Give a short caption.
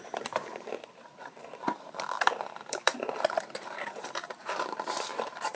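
Irregular small crunches, clicks and crinkles: Koala's March chocolate-banana biscuits being chewed while the cardboard snack box is handled.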